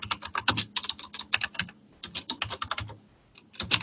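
Computer keyboard typing in quick runs of keystrokes, with a short pause near the end before a few more keys.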